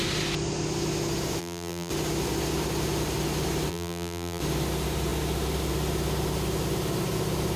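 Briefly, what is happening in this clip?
The T-6 Harvard's 600 hp Pratt & Whitney R-1340 Wasp radial engine and propeller running with a steady drone under power through a loop, heard from inside the cockpit.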